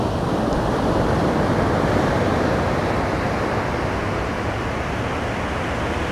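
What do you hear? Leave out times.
Ocean surf washing onto a beach, a steady rushing that swells and eases as waves break.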